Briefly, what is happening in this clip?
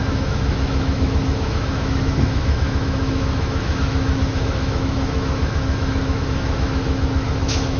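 Amtrak diesel locomotive idling with a steady hum while the train stands at the station, under low wind rumble on the microphone.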